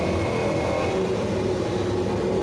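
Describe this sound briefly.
A steady low mechanical hum, like a motor or fan running.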